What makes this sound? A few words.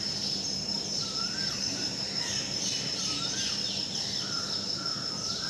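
bird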